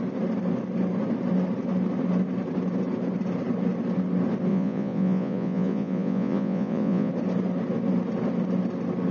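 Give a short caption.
Steady engine and road noise from inside a moving vehicle, with a low hum.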